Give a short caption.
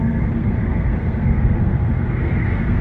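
Engine and road noise heard from inside a car's cabin.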